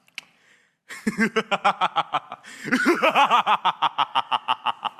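A man laughing a gloating villain's laugh: a run of quick ha-ha pulses, about seven a second, starting about a second in, which grows louder and higher in pitch about halfway through.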